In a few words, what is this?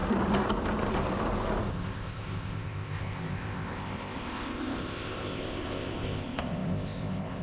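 garbage truck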